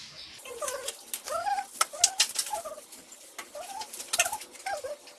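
A small animal's short, high calls, about a dozen in quick succession, each bending up and down in pitch, with scattered light clicks among them.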